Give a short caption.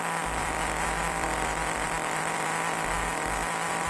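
Small two-stroke glow-plug nitro RC car engine running on WD-40 instead of nitro fuel.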